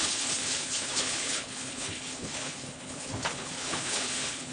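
Steady sizzling and steaming hiss from pans on a hot stove, over a low, steady hum.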